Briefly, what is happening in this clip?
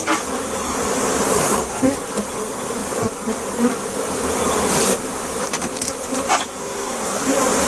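A large colony of honeybees buzzing in a loud, steady hum around an open hive, stirred up by having its comb frames lifted and moved. Scattered short knocks come from the wooden hive frames being handled.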